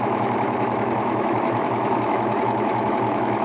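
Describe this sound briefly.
Juki MO-2000 overlock serger running at speed, sewing a rolled hem.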